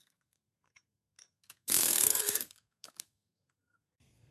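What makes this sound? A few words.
power tool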